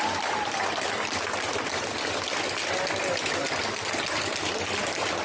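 A crowd of people clapping steadily, a dense continuous applause with a few faint voices calling out over it.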